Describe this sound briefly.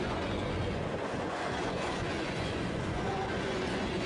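Freight cars of a CN freight train rolling past on a sharp curve, their wheel flanges squealing in several high, steady tones that come and go over the constant rumble and clatter of the wheels on the rails.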